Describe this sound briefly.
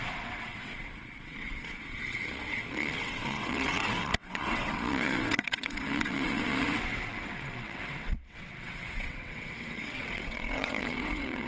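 TM MX450Fi's single-cylinder four-stroke engine racing around a motocross track, revving up and dropping back over and over as the throttle is opened and closed, heard from the bike itself.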